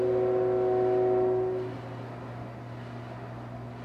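Diesel locomotive air horn sounding one long blast, a chord of several notes held steady, that stops a little over one and a half seconds in; a steady low hum continues underneath. The horn is sounding a warning for the grade crossing as the train approaches.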